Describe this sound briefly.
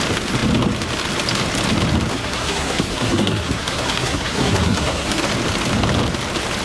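Heavy rain drumming steadily on a car's roof and windshield, heard from inside the car, with a low rumbling undertone and scattered sharp drop impacts.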